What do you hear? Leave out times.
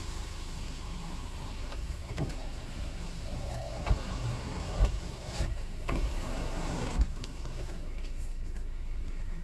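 Power window motors of a 2013 Kia running the glass up and down several times.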